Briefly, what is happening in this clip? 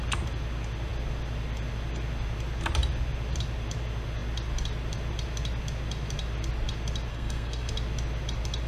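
Clicks of a computer mouse and keyboard keys as a 3D model is edited.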